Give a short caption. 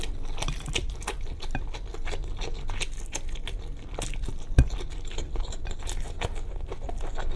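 Close-miked chewing of fried skewered food and spicy fire noodles: wet, sticky mouth sounds with many small clicks, and chopsticks tapping against the plate now and then.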